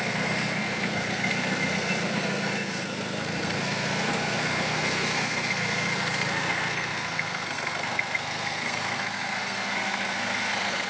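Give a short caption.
Toyota Hilux's 3.0 turbo diesel engine running steadily at low revs as the truck crawls off-road.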